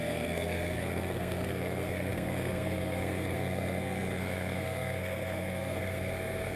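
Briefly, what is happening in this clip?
Single-cylinder, liquid-cooled Pollini engine of a DAR Solo ultralight, with its pusher propeller, running at takeoff power.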